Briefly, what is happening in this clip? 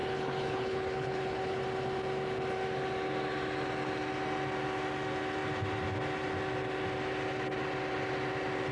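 A machine running steadily.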